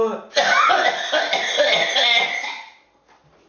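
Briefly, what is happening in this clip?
A man coughing and clearing his throat over and over, his mouth burning from extremely hot chilli sauce.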